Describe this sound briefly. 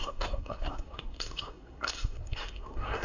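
A person biting into and chewing soft cream-filled ice cream bread, with many sharp wet mouth clicks and smacks at an irregular pace.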